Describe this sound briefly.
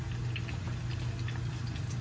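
Breaded mackerel fillet deep-frying in oil in a small saucepan: a steady patter of small crackles and pops from the bubbling oil over a low hum.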